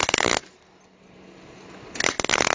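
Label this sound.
MIG welder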